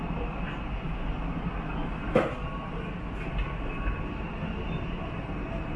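A Siemens Inspiro metro train running, heard from on board: a steady rumble of wheels on rail, with one sharp click about two and a half seconds in.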